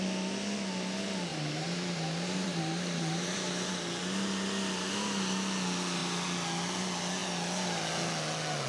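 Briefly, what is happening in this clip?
Turbocharged 466 cubic-inch diesel pulling tractor running at full power under load, hauling a weight-transfer sled.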